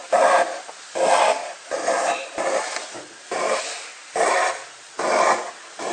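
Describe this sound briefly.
Embroidery thread being pulled through cloth stretched taut in a hoop.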